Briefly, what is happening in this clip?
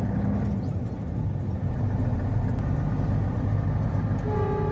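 Cab interior of a Daewoo goods truck on the move: the diesel engine running steadily at road speed with tyre and road noise.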